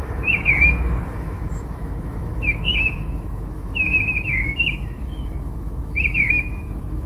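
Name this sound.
bird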